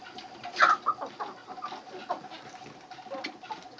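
A flock of young Silkie chickens calling while they feed: scattered short peeps and soft clucks, the most prominent about a second in.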